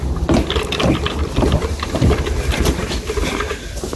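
Footsteps on wooden decking and through a doorway: a string of soft, uneven steps about one every half second, over a low rumble of camera handling.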